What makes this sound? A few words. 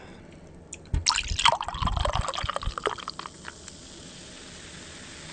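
beer pouring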